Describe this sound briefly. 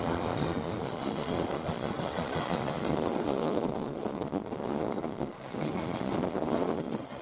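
Norfolk Southern eastbound intermodal freight train passing close by.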